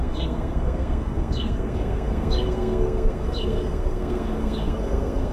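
A short, high chirp that falls in pitch, repeated at an even pace about once a second, over a steady low rumble of city traffic.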